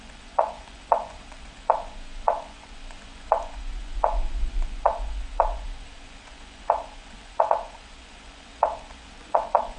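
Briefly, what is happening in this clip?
Lichess online chess move sounds.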